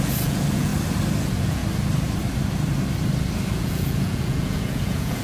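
Steady low engine hum.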